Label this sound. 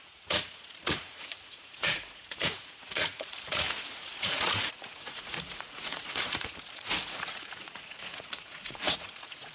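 wood chopping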